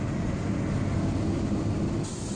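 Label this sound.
fire engine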